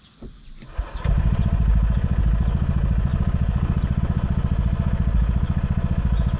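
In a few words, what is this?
scooter engine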